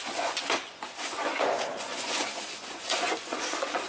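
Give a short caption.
Cardboard box and packaging being handled: irregular rustling with scattered light taps and clicks.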